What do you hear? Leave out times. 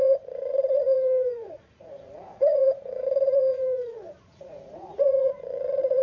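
White red-eyed Barbary dove (puter) cooing.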